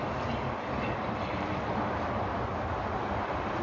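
Steady rush of wind on the microphone, with the air-cooled flat-six of a Porsche 911 (964) Carrera 2 Cabriolet running as the car rolls slowly toward it.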